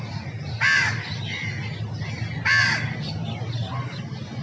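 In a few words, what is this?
crow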